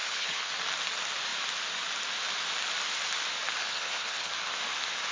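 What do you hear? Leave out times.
Whole prawns sizzling in hot oil in a wok.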